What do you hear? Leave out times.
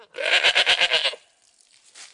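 Indian peafowl giving three short calls in quick succession, each rising and falling in pitch.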